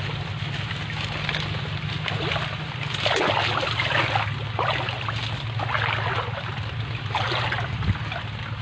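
Water sloshing and splashing in a river, in irregular bursts with the loudest splash about three seconds in, over a steady low hum.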